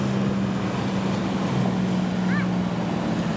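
Boat engines running with a steady drone that shifts slightly in pitch about halfway through, over rushing wind and water noise.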